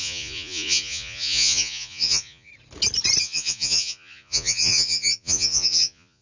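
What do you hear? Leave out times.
Many small caged birds, lovebirds and finches, chirping at once, a dense twittering of overlapping high calls.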